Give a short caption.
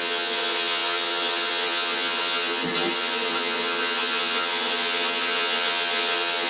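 Sandblast cabinet's blast gun hissing steadily as it strips red paint off a steel hand tool, over a steady low hum, with a few short knocks.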